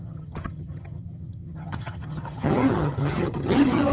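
Zipper on a fabric pet carrier being pulled, a scratchy run of sound starting about two and a half seconds in and carrying on to the end, with a brief pause partway.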